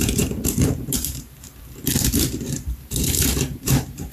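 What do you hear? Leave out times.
Plastic K'NEX chain links and puzzle pieces clicking and rattling as the chain is handled and threaded through the rods of a K'NEX baguenaudier puzzle.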